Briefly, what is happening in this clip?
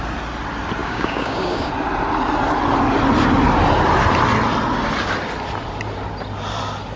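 Rustling and knocks of someone moving about inside a car.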